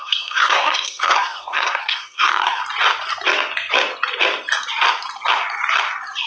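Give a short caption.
Close-miked mouth sounds of a person biting and chewing a soft food.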